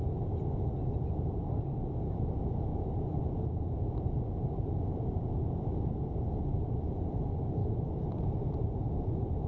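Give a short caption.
Steady cabin noise inside a Bombardier Dash 8 Q400 twin-turboprop descending on approach with its landing gear down: a constant low rumble of engines, propellers and airflow.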